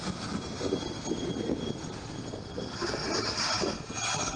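New Holland combine harvester running while harvesting rice: a steady mechanical drone with a faint constant high whine, growing louder near the end.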